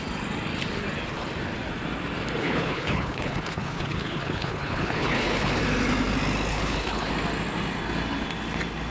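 Road traffic noise of a busy street: vehicles running and passing. A low steady engine drone comes in a little past halfway.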